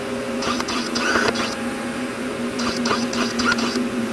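Steady mechanical hum of shop machinery, with a higher rasping sound that comes and goes about every two seconds.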